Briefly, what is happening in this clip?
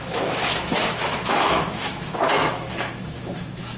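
A person getting up from a table and walking away: a chair moving.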